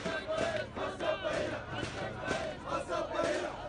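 Large crowd of protesters shouting and chanting slogans together, many voices at once, with sharp strikes repeating about twice a second.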